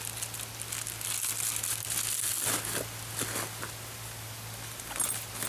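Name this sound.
gear bag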